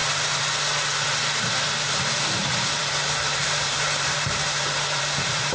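Minced meat sizzling steadily in a frying pan as it is stirred with a wooden spatula, with a few light knocks of the spatula against the pan.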